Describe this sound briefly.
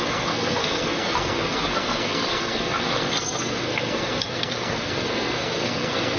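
Honing machine running with an MGB rocker arm worked on its oiled mandrel: a steady grinding hiss as the new bushing is honed out to size to fit the shaft.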